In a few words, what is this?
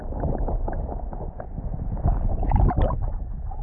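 water splashing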